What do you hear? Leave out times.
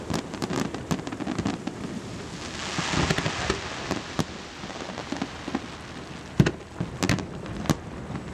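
Fireworks going off in a rapid, irregular stream of bangs and crackling pops.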